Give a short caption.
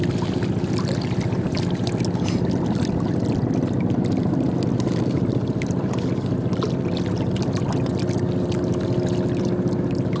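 Steady drone of a motor running, with water trickling and lapping at a mud bank and small scattered clicks.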